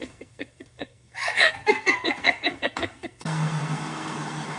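A person laughing in quick, rapid bursts for about two seconds. Near the end, the sound switches abruptly to a steady hiss with a low hum.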